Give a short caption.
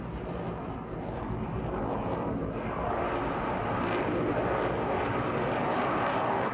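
Dassault Rafale's twin Snecma M88 jet engines, loud and continuous as the fighter flies a gear-down low pass and climbs into display manoeuvres. The sound sweeps up and down in pitch as it passes and turns.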